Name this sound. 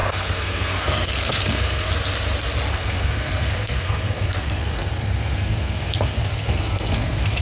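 sizzling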